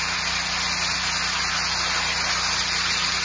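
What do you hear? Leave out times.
Pressure washer running with a steady low hum.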